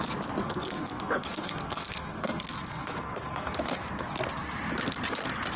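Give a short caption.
Empty plastic water bottle crinkling and crackling irregularly as dachshund puppies bite and tug at it.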